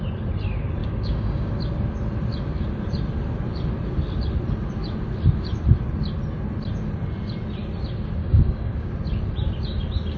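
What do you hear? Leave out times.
Small birds chirping over and over in short, high calls above a steady low outdoor rumble of wind.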